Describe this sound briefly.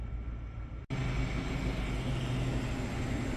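Steady low rumble.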